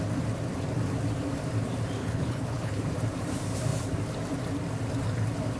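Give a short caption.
Tour boat's motor running with a steady low hum, and water washing along the hull.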